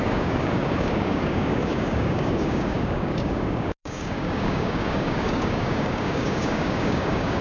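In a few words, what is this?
wind and surf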